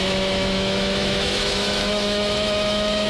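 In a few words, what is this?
race car engine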